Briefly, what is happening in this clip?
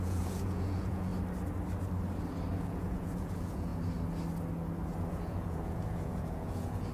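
Steady low engine drone with a stack of overtones, holding an almost constant pitch.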